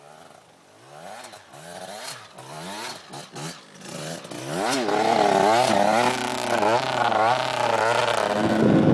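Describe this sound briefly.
KTM 85 SX two-stroke motocross bike engine. It starts faint and grows louder with the revs swinging up and down.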